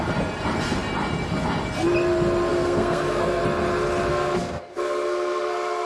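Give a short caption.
Narrow-gauge steam train rolling into the station.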